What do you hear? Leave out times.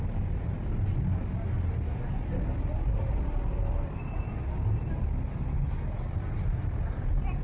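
Outdoor night-market crowd ambience: indistinct chatter of shoppers over a steady low rumble.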